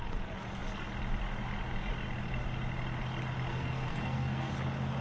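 A distant engine idling, a steady low hum, with low wind rumble on the microphone.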